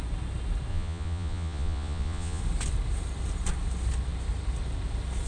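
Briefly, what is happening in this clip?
Low steady rumble of a car idling in stopped traffic, heard from inside the car's cabin, with a few light clicks.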